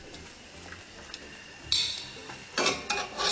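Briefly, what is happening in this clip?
Metal kitchen tongs clicking and clattering against peppers and the gas stove's grate as the peppers are turned to char over the open flame.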